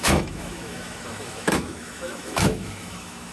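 Rear doors of a Ford Club Wagon van being slammed shut: three heavy thuds over about two and a half seconds, over a steady low hum.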